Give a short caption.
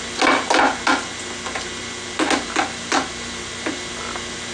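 A toddler's spoon knocking and clicking against a small bowl.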